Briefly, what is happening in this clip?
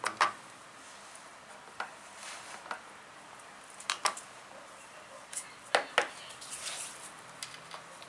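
Plastic Play-Doh toys, a toy pie dish and small tools, being handled and set down on a tabletop: irregular light clicks and knocks, a dozen or so, over a soft handling rustle.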